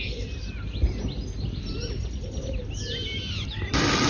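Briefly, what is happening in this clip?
Wild birds singing and calling.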